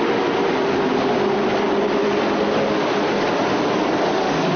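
A pack of dirt-track race trucks running hard around the oval, their engines blending into one steady, loud drone.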